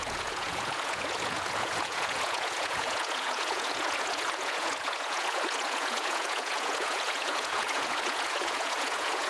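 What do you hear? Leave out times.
Mountain stream running over rocks, a steady rush of water.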